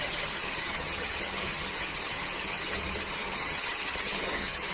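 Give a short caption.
Chicken and potato curry sizzling in a non-stick pan as it is turned with a wooden spatula.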